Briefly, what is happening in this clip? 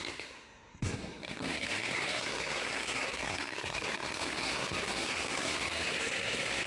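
Fireworks going off: long runs of dense crackling from crackling-star effects, with scattered bangs.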